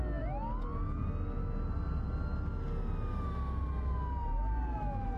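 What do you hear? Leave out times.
Ambulance siren sounding a slow wail: it rises quickly.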